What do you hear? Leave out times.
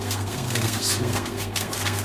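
Plastic piping bag rustling and crinkling as it is handled, with irregular small clicks and scrapes, over a steady low hum.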